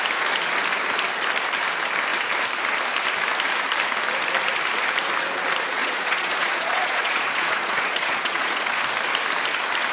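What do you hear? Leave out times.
Audience applauding in a steady, unbroken round of clapping.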